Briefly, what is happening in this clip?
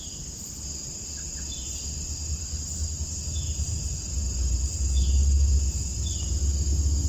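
Steady high-pitched insect chorus.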